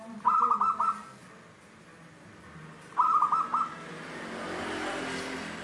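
Caged zebra dove (perkutut) cooing: two short phrases of quick, clear notes, one about half a second in and another about three seconds in. In the second half, a broad rushing noise swells and fades.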